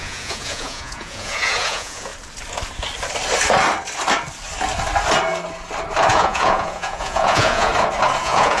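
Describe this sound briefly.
Pieces of scrap metal being picked up and thrown together: a busy run of clanks, knocks and scraping.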